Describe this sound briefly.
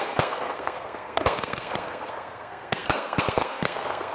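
Consumer aerial fireworks going off in quick succession: a continuous crackle of bursting effects laced with many sharp pops and cracks.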